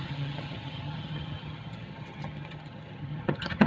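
Low steady background hum, with a few sharp taps and clicks near the end as a phone battery is handled and laid down on a workbench.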